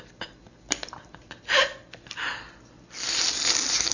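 Close-miked eating sounds of cup ramyun: small mouth clicks and brief chewing noises, then a long slurp of noodles lasting about a second, from about three seconds in. A short voiced hum begins just before the end.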